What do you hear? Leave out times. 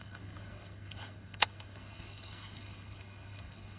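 A fishing rod and reel being cast.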